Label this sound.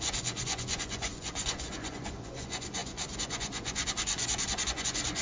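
felt-tip pen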